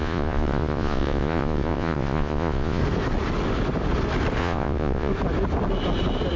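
Wind rushing over a helmet-mounted action camera's microphone while riding a motorcycle, a steady, loud rumble with the bike's running mixed into it.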